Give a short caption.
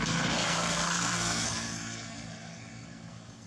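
A motor vehicle passing by.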